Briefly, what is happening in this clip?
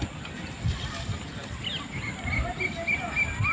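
Birds chirping and calling: short curved whistled notes.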